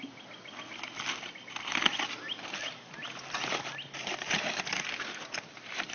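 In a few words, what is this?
aluminium foil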